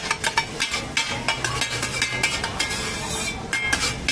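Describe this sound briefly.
Two metal spatulas scraping and clacking rapidly against a flat steel griddle as rice noodles are stir-fried, a fast continuous clatter.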